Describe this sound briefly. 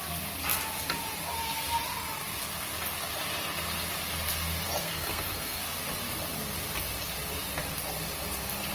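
Hot oil sizzling steadily as stuffed pooris deep-fry in a kadhai, the sizzle starting as a poori is slipped into the oil. A few sharp clicks sound above it.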